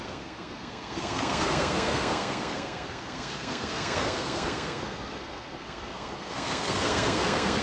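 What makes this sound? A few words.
sea waves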